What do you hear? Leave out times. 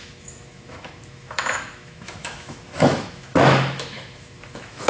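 A cordless drill with a quarter-inch nut driver bit backs old screws out of a gas forge door.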